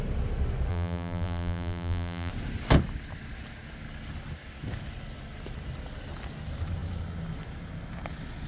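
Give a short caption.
Jeep Wrangler idling, a steady low rumble heard from inside the cabin.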